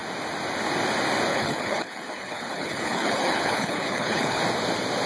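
Steady rush of river water pouring over a low-head dam spillway and churning below it.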